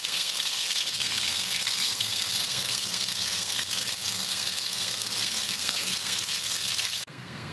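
Milkfish pieces frying in hot oil under a glass lid: a loud, steady crackling sizzle. It cuts off suddenly about six and a half seconds in, leaving a quieter, lower-pitched steady sound.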